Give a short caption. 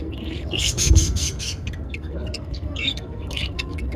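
Budgerigars and chicks chirping.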